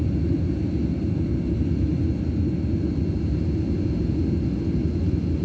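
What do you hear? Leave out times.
Jet airliner engines and cabin air heard from inside the passenger cabin on the ground before takeoff: a steady low rumble with a faint high whine.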